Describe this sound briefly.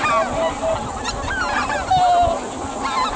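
A flock of geese, greater white-fronted geese and cackling geese, calling continuously with many short overlapping high honks. A low rumble comes and goes beneath the calls.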